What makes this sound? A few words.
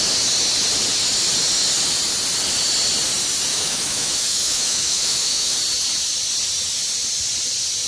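steam locomotive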